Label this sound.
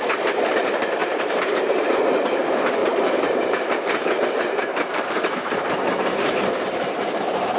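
steam train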